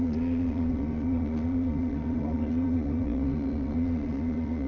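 Trolleybus interior: a steady electric hum at one constant pitch over even low running noise.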